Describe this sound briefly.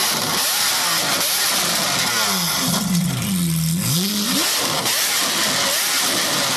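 Lamborghini Aventador S's naturally aspirated V12, breathing through a freshly installed full RYFT exhaust, blipped up and back down again and again.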